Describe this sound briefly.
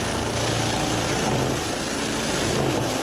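Takeuchi TL12R2 compact track loader running a forestry mulcher head, the engine and spinning mulcher drum working under load as it grinds into brush and shreds branches. The machine's whine wavers up and down in pitch as the load on the drum changes.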